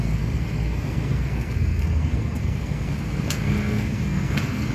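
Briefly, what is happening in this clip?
Diesel engine of heavy digging machinery running steadily.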